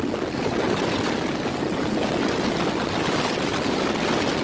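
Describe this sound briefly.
Small propeller plane's engine running steadily, heard through heavy wind rush on a phone microphone held out of the open cabin window at about 150 km/h.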